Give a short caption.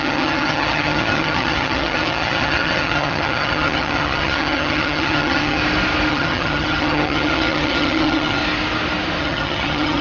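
CFM56-7B jet engines of a Boeing 737-900 running at taxi power as the airliner taxis past, a steady whine and low hum over the rush of the engines.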